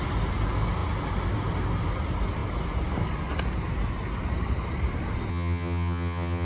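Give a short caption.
City transit buses driving past one after another, engine and tyre noise over a steady low rumble.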